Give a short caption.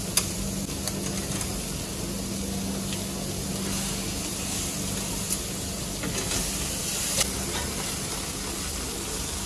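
Whole squid sizzling on a grill over a steady low hum, with a few sharp clicks of metal tongs against the grate.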